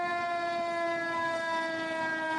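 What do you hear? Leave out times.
Fire engine's Federal Q mechanical siren sounding one long, loud wail that falls slowly in pitch as the siren coasts down after being run up.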